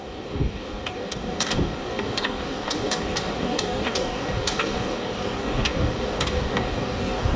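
Steel combination wrenches clinking against the chain adjuster's lock nut and adjuster bolt on a Suzuki GSX-R swingarm as they are fitted and the lock nut is loosened for a chain adjustment. A string of sharp, irregular metal clicks sits over a steady background hum.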